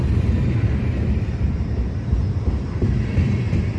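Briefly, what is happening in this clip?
Diesel freight train passing close by.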